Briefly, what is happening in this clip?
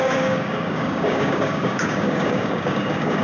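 Ring-gear lathe cutting the steel breech nut of an HP steam turbine module: a steady rattle of the gear drive and the tool working the metal.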